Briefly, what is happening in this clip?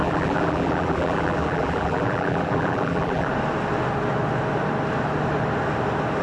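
Steady drone of a Thames Clipper river bus's engines heard aboard on its open deck, a constant hum with a held tone over a rushing wash of water and wind.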